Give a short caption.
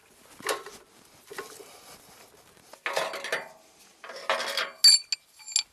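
Aluminium sawmill frame parts being handled and assembled: a few knocks and scrapes.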